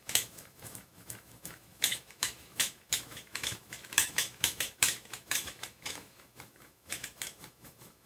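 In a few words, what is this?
paint brayer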